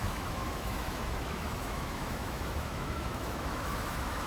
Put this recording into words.
recorded june 23rd, 2008. project: "hasenbrot - a private sound diary"